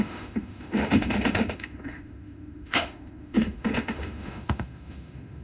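Scattered clicks, taps and rustles of a guitar being handled and its cable plugged into the amp, with one sharp click about three seconds in. A faint steady hum from the powered-up tube amp sits underneath.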